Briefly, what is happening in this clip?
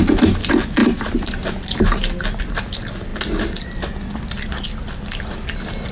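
A person chewing close to the microphone while eating Indian flatbread with curry by hand: irregular wet mouth sounds and clicks.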